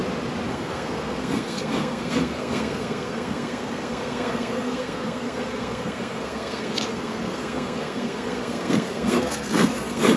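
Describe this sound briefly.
Honey bees buzzing steadily around an open hive being fed sugar syrup, a low hum.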